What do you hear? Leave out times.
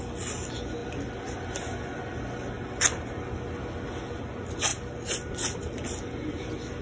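White athletic tape being pulled off its roll and laid onto an ankle.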